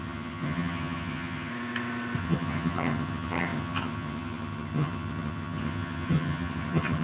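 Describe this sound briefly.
Steady electrical hum under scattered short clicks and knocks of people eating fried street food by hand: chewing and picking up fries and calamares.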